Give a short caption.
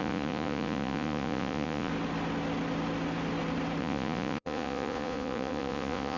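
Nova Bus city transit bus running close by, a loud steady engine drone with a few held tones.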